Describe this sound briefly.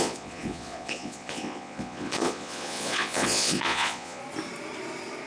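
Kitchenware being moved about on a wooden table: a plastic cutting board with a metal spoon on it and a foil-lined metal baking tray.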